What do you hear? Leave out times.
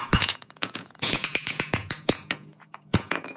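An AC condenser fan motor being taken apart: several short bursts of a power driver backing out its long through-bolts.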